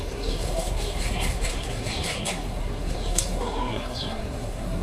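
Small birds chirping, with light clicks and rustling as a hard-plastic wicker bill spoiler is held and lined up against a car's rear hatch, over a steady low hum.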